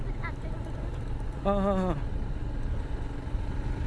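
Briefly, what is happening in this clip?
Motorcycle engine running steadily at low revs while the bike rides along a rough road, with a few short spoken phrases over it.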